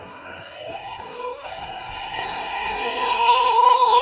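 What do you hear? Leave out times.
Traxxas Revo 3.3 nitro RC monster truck's two-stroke glow engine accelerating flat out, its whine climbing steadily in pitch as it comes closer.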